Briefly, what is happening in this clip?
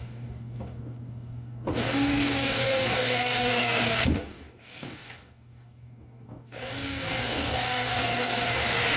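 Small cordless drill boring pilot holes into sheetrock.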